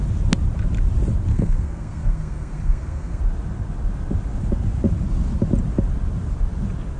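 Wind buffeting an action camera's microphone as a steady low rumble, with a sharp click about half a second in and a few soft knocks in the second half.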